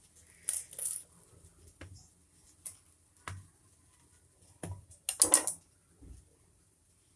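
Kitchen knife cutting through crisp, pan-toasted bread on a hard surface: a series of short crunching, scraping strokes and blade taps, the loudest cluster a little before five and a half seconds in.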